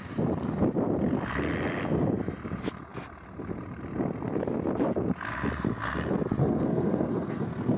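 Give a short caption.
2001 Dodge Ram's 5.9-litre Cummins inline-six turbo-diesel revving up and falling back several times under load as the truck drags a tree trunk on a chain, its rear wheels spinning in the snow, over a steady rush of noise.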